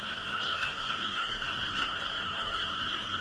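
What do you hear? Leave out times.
Dense chorus of frogs calling after rain: a steady, unbroken high trilling din, with fainter, lower croaks scattered through it.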